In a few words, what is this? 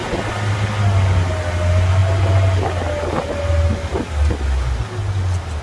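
boat motor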